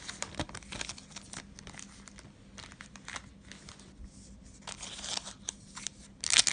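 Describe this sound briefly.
Foil trading card pack crinkling in the hands and being torn open.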